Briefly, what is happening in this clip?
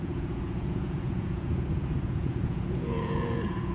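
Steady low rumble with a constant low hum.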